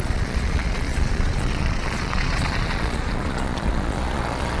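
Steady city street ambience: a low rumble of traffic with a few faint clicks.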